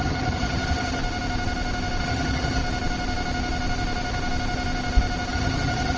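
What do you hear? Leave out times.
Underwater camera recording: uneven low rumbling water noise under a steady hum made of several fixed tones.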